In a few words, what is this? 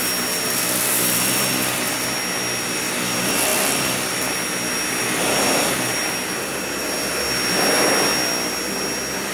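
vacuum cleaner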